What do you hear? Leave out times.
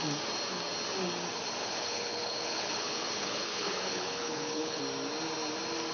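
Upright bagless vacuum cleaner running steadily while pushed back and forth over carpet.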